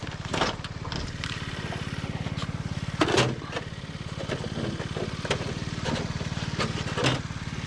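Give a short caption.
Items being handled and moved about in a dumpster.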